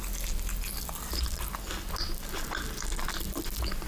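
Close-up chewing of a mouthful of Yorkshire pudding, with many small, irregular wet mouth clicks and smacks.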